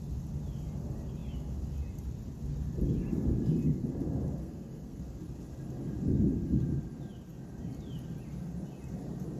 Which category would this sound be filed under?
Sound effects > Natural elements and explosions